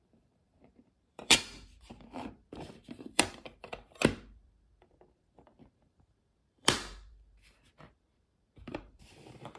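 Clear plastic one-touch magnetic card cases being handled by hand, giving four sharp plastic snaps and lighter clicks between them. Plastic scrapes and rubs near the end.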